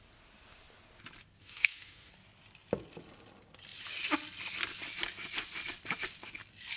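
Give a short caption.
Kitchen food-preparation handling sounds. A few sharp clicks and knocks come first.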